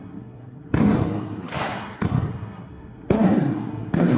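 A 2-inch, 49-shot firework cake firing shells: three loud booms, about a second in, past three seconds and just after four seconds, each fading off in a rumble, with two smaller pops in between.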